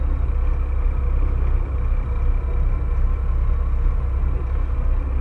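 Steady low engine rumble with a faint constant hum over it, running evenly without change.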